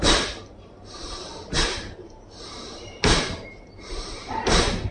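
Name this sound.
breathing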